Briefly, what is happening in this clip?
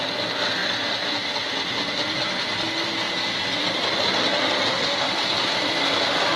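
Hornby OO gauge Terrier model locomotives pulling trains of wagons round the track, a steady running sound of the motors and wheels on the rails.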